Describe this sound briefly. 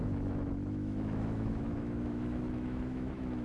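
Motorcycle engine running on the move in road traffic.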